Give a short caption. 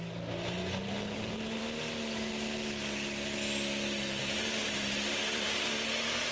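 A pulling tractor's engine running hard through a pull.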